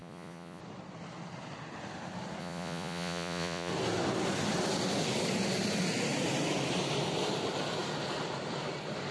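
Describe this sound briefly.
Steam locomotive and its passenger coaches passing on the track.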